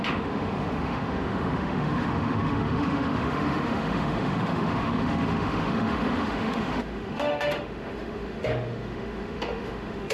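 Diesel glugging steadily out of a jerry can into a van's fuel tank, stopping about six and a half seconds in. Then several sharp metallic clanks as the can and its spout are handled.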